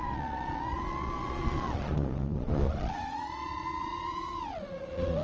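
Brushless motors on a 5-inch FPV quadcopter (Rotorgeeks 2204 2300kv, HQ 5040 three-blade props) give a steady high whine. About two seconds in, the whine drops sharply with a rush of air as the throttle is chopped, then climbs back. It dips twice more near the end.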